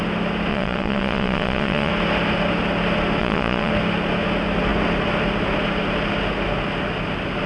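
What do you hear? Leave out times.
Yamaha MT-07's parallel-twin engine through an aftermarket Jeskap GP Carbon exhaust, running steadily at highway speed under a constant rush of wind.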